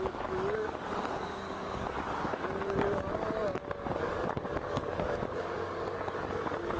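Wind buffeting and crackling on the microphone of a moving motorcycle, with the bike's engine running underneath.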